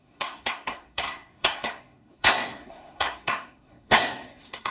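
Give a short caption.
A hammer striking a steel bar that is driven up against the underside of a seized piston in a Ford flathead V8 block, with the metal ringing after each blow.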